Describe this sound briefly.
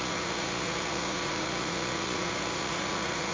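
Steady electrical hum over an even background hiss, with a few faint clicks.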